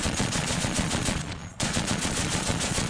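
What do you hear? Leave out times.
U.S. Ordnance M2HB-QCB .50 BMG heavy machine gun firing full-auto in about ten long bursts with only brief pauses between them, each burst a steady rhythm of loud shots.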